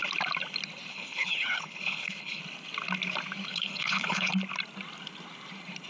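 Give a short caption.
Water splashing in several irregular bursts, from swimming and kicking in the sea.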